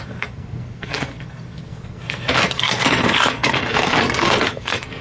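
Crunchy snack being chewed close to the microphone: irregular crackly crunches, sparse at first and thickest from about two to four and a half seconds in.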